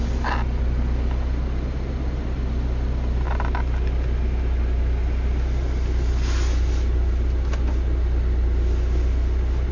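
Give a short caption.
Mini Cooper S's 1.6-litre turbocharged four-cylinder car running steadily: a low, even drone.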